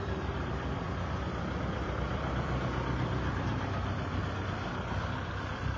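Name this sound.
tractor engine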